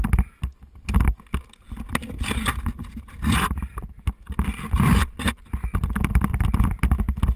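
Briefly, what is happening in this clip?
Ice climbing heard from a body-mounted camera.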